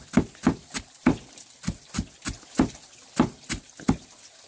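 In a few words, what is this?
knocking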